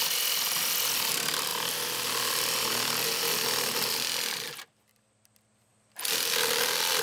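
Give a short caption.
Electric power saw running and cutting through a plastic tube packed with magnets and hard filler.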